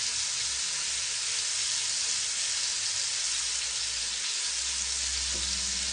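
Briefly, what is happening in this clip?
Pieces of meat fillet searing in hot oil in a cast-iron Dutch oven, a steady sizzle.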